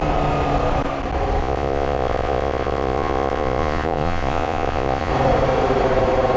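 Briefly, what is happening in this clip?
Yamaha YZF-R6's inline-four engine running under way.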